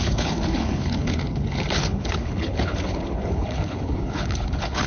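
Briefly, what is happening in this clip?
A plastic salt packet crinkling and rustling as it is handled and salt is tipped out of it, with a couple of sharp clicks.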